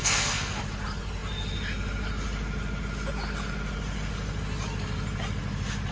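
A motor running with a steady low drone.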